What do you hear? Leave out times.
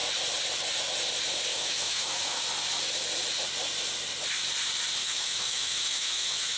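Sandblaster gun blasting coal slag grit with compressed air against the rusty bare-steel underside of a truck hood: a steady, dense hiss.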